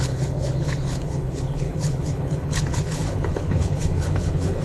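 Light scratching and rubbing with many small irregular ticks: dried grated coconut being worked into ground spice paste in a stone mortar.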